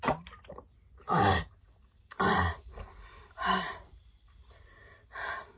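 A woman's heavy gasping breaths, about five loud breaths in and out with short pauses between, as she catches her breath after chugging a bottle of soda.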